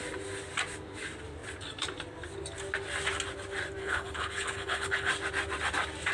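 Hands rubbing and scraping across cardboard book-cover boards laid on a paper sheet, with a few sharp taps, then a louder rustle of a glossy printed cover sheet being handled near the end.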